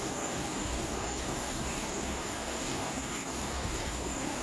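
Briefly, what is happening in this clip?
Heavy rain and rushing floodwater: a steady, dense hiss of noise.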